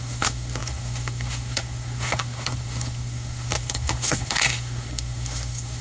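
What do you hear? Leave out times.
Scissors snipping card stock: a few separate sharp snips.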